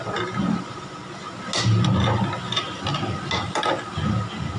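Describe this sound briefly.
Metal ladle stirring soup in a stainless-steel pot, clinking and knocking against the pot's side in irregular sharp clicks, with low sloshing and handling noise between them.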